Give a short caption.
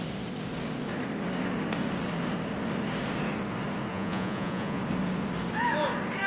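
Open-air ambience of a football training session.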